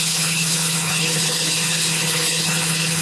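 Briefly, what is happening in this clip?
Handheld rotary tool with a sanding drum whining steadily as it sands cast iron.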